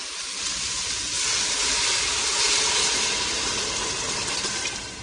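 Water poured into an aluminium pressure cooker of frying chana dal and tomato masala, splashing and sizzling on the hot oil, tailing off near the end.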